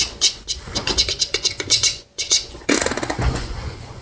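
A run of quick, sharp clicks for about two seconds, then a thump and rustling about three seconds in as a person falls backward onto the floor.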